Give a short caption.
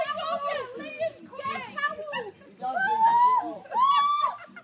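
Several people talking and calling out in high, excited voices, with some laughter.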